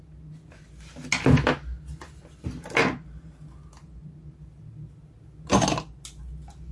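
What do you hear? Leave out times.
Handling noise from an Oculus Quest 2 headset being worked on: scattered small plastic clicks and knocks as it is set down on a silicone work mat.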